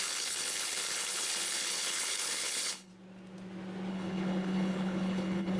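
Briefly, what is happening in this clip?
MIG welding arc on steel plate in short-circuit (dip) transfer.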